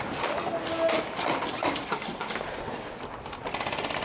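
Airsoft guns firing: scattered sharp cracks, then a fast rattling run of shots near the end.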